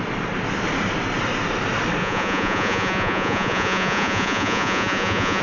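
Steady hissing roar of an automatic gas cutting machine's torch, its jet of gas and flame cutting through thick steel plate.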